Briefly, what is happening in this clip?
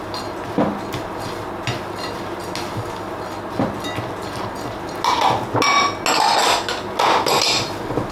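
A spatula stirring a dry mix of flour, oats, fruit and nuts in a glass mixing bowl, knocking against the glass now and then.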